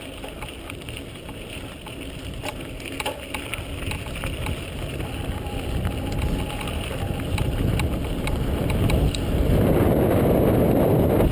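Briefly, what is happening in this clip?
Mountain bike riding downhill on a dirt trail, heard through a mounted action camera: tyre rumble on dirt with many small rattling knocks from the bike over bumps, and wind rushing on the microphone.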